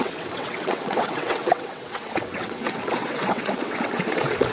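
Water splashing and sloshing as a hand swishes a plastic toy excavator back and forth in shallow running water: many small irregular splashes over a steady rush of water.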